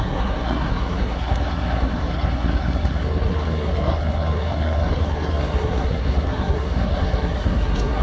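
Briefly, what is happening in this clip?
NoHAB M61 diesel-electric locomotive's EMD 567 two-stroke V16 engine running under traction load, heard from inside the cab as the locomotive moves: a steady low drone with a few held tones above it that shift slowly in pitch.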